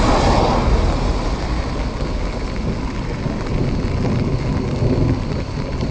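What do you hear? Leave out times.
Rainy street ambience with traffic.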